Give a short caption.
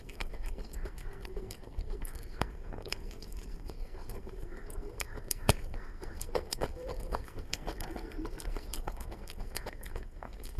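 Close-miked mouth sounds of a person eating: crisp crunches from biting fried eggplant slices, with chewing and many small wet clicks.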